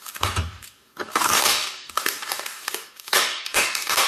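A small cardboard box wrapped in clear plastic being opened by hand: a run of crinkles, scrapes and sharp taps, with the longest and loudest rustle about a second in.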